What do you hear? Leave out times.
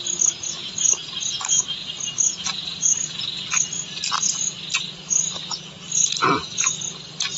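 Insects in the surrounding field chirp in a steady, evenly repeating high pulse throughout. Close-up chewing and mouth clicks of someone eating boiled pork and crisp lettuce run alongside.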